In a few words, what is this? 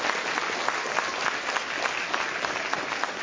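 applause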